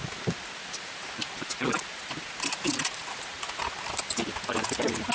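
Irregular metallic clicks and clinks of a hand wrench tightening the bolts on a solar panel's mounting brackets.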